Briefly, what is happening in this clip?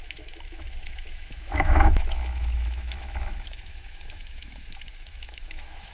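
Muffled underwater sound from a hand-held camera below the sea surface: a steady low rumble of moving water, broken by a few dull knocks.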